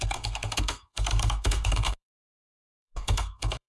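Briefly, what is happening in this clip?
Computer keyboard typing.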